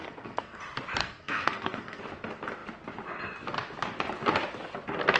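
Paper gift bag and tissue paper rustling and crinkling in irregular bursts as a toddler handles and digs through the bag.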